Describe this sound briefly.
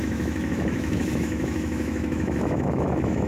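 Diesel engine of a passenger motor ship running steadily, a low drone under a noisy rush.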